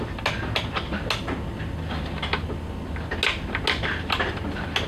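Sharp clicks of an RC transmitter's three-position toggle switches being flipped through their positions, about eight in two groups of four.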